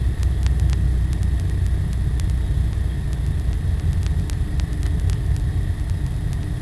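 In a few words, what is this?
car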